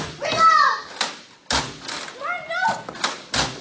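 Children's short excited shouts and squeals, with about five sharp thuds or knocks among them.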